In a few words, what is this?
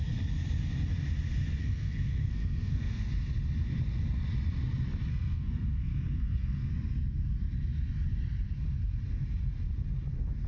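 airplane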